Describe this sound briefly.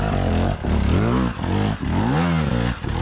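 Enduro dirt-bike engine revving hard in repeated bursts while climbing a steep, rocky slope.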